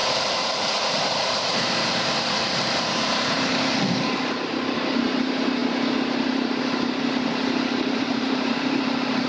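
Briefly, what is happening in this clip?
Motorboat engine running steadily under way, its even drone mixed with a loud rush of wind and water.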